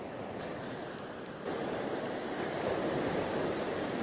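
Small waves breaking and washing up the shore, a steady rush of water that grows louder about one and a half seconds in.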